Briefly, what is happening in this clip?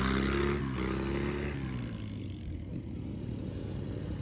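Small off-road vehicle engines running and revving through mud, the pitch rising and falling as the throttle changes. Voices are heard now and then.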